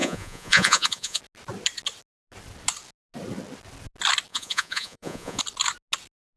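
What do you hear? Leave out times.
Typing on a computer keyboard.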